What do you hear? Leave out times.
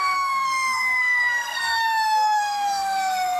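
Several fire truck sirens wail at once, their pitches rising and falling slowly and crossing over one another.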